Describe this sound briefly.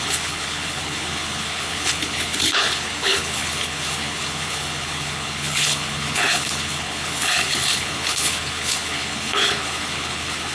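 Kitchen knife cutting onion and garlic on a cutting board.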